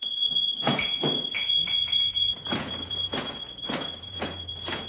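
Smoke alarm sounding a continuous shrill high tone. Over it come repeated hard knocks against a wall, roughly two a second.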